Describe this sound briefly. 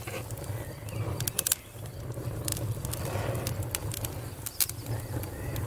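Wood campfire crackling and popping, sharp snaps coming irregularly and in clusters over a low steady rumble.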